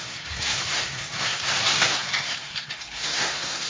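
Rustling and crinkling of packaging being handled, an irregular noise broken by small scrapes and clicks.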